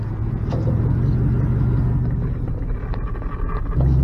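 Pickup truck engine and road rumble heard from inside the cab while driving. The low drone gets louder and deeper about three and a half seconds in, as the truck pulls harder.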